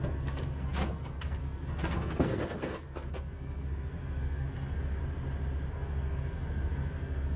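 Trailer's folding aluminium liftgate platform being folded up and stowed: a run of metal clanks and chain rattles for about three seconds, loudest near the middle, over a steady low mechanical hum.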